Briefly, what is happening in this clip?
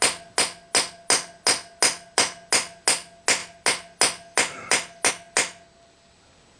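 Hammer striking a Torx bit to drive it into a drilled-out, heat-loosened broken exhaust stud in a motorcycle cylinder head, so the bit can grip the stud.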